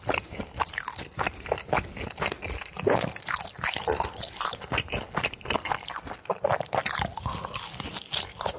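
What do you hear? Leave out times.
Crisp fried food being bitten and chewed close to the microphones: a dense, irregular run of crunches and crackles.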